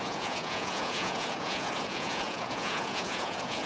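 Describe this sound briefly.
A multiple rocket launcher ripple-firing a long salvo of 122mm rockets: one rocket motor ignites after another so quickly that the launches merge into one continuous, loud rushing noise with a fine crackle, holding steady without a pause.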